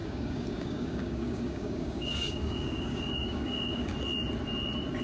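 Door-closing warning chime of a Sydney Trains Waratah A-set: a high beep repeating about twice a second, starting a little over two seconds in, over the steady low hum of the stationary train's equipment.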